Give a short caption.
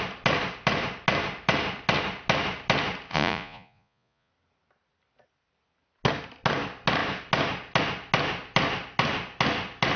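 Hammer striking a pointed steel punch held against the metal housing of a VW door lock cylinder clamped in a vise.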